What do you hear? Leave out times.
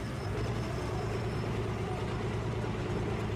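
Pulling vehicle's engine under load on a pull.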